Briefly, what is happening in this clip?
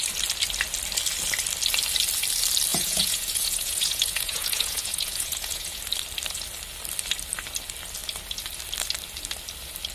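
Batter-coated cauliflower florets sizzling and crackling in hot deep-frying oil, loudest just after they go in and slowly dying down as the bubbling settles and the florets turn crisp.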